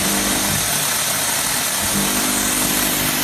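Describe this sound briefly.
YS6A-V electric steam cleaner jetting steam from its hand wand with a steady hiss.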